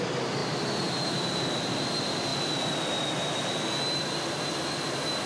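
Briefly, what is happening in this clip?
Gas turbine engine of a tractor-pulling modified running at full power.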